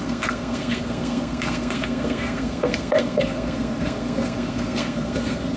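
Light clicks and faint scraping of a spatula against a mixing bowl as thick cornbread batter is scraped into a cast-iron skillet, with three small clicks close together about two and a half seconds in, over a steady low hum.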